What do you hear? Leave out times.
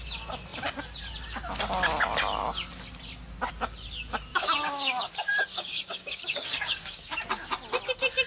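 Chickens clucking.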